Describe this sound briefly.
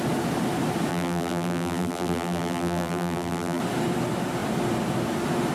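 JR Kyushu 787 series electric express train standing at the platform, its onboard equipment giving a steady low hum with a few held tones.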